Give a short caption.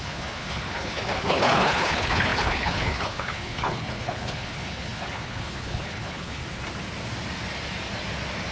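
Hydraulic excavator's diesel engine running under load, with debris crunching, clattering and crashing down as its grapple tears into the building's walls and roof.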